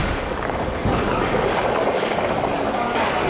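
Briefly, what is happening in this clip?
Indoor inline hockey rink sounds: indistinct voices in the hall, with scattered knocks and clicks of sticks and pucks and the roll of inline skate wheels on the plastic tile floor.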